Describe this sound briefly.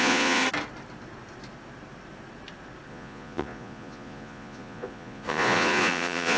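Countertop blender blending peppers.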